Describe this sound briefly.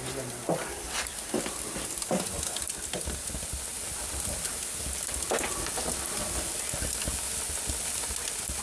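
Socca batter sizzling on its round socca plate in a wood-fired oven, with the embers crackling: a steady hiss sprinkled with sharp crackles that grows slowly louder.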